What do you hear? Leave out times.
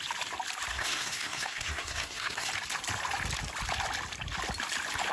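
Two dogs wading through shallow seawater, their legs and paws sloshing and splashing in the water with many small splashes.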